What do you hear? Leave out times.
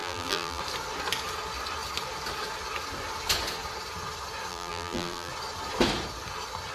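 KitchenAid Artisan stand mixer running steadily, its dough hook kneading brioche dough while butter is worked in, with a few soft thumps of the dough against the steel bowl.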